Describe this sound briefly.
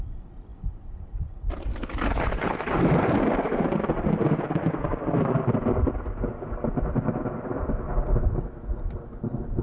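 Thunder from a supercell thunderstorm.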